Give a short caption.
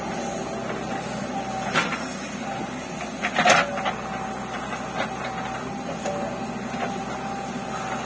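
JCB 3DX backhoe loader's diesel engine running steadily under digging load.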